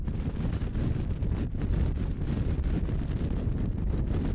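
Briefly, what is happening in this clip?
Steady wind buffeting the microphone of a camera on a motorcycle riding at road speed, a heavy low rumble, with the motorcycle's engine and road noise beneath it.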